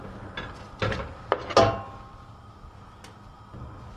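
A knife scraping and knocking cooked yams off a cutting board into a stainless-steel pot. There are several knocks and clinks in the first two seconds, one with a short metallic ring, then a single faint tap.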